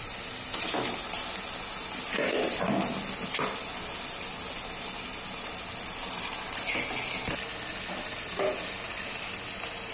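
Onion-tomato masala sizzling steadily in hot oil in a steel pot as marinated chicken pieces are tipped in, with a few short knocks and clunks, the loudest about two and a half to three seconds in.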